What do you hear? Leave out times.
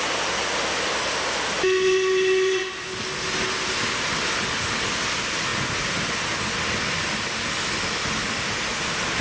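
Steam locomotive 46233 Duchess of Sutherland, an LMS Princess Coronation Class pacific, hissing loudly with steam while at the platform.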